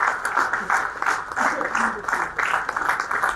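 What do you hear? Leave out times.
Audience applauding: the clapping starts all at once and keeps up steadily for about half a minute.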